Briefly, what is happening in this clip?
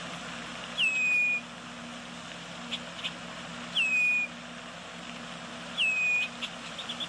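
Red-winged blackbird calling.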